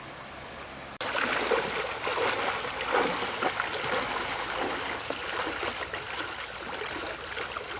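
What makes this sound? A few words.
water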